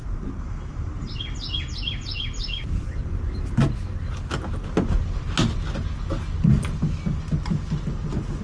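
A songbird gives a rapid run of about six chirps a second in, then a string of sharp clicks and knocks follows, the loudest about seven seconds in, over a steady low rumble.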